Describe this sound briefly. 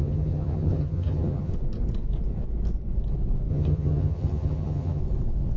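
Steady low rumble of a vehicle being driven on a mountain road.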